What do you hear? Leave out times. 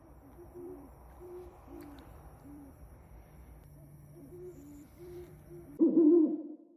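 Owl hooting: a long run of short, low hoots at two alternating pitches over a steady background hiss and hum.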